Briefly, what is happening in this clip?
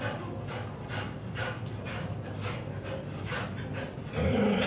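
A pitbull panting quickly and rhythmically as it tugs on a rubber tyre ring.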